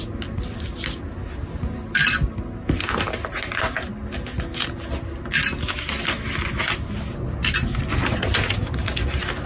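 Sheets of paper sewing pattern rustling and crinkling as they are handled and lifted off felt pieces, in short bursts with several sharper crackles spread through.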